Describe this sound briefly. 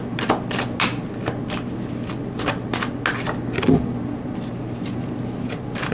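A tarot deck shuffled by hand, packets passed overhand from one hand to the other: a string of soft, irregular card flicks and slaps.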